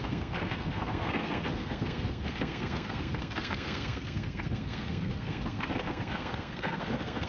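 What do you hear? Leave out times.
Heavy wind rush on the camera's microphone while riding a mountain bike fast down a trail, a steady loud noise with scattered knocks and rattles from the rough ground.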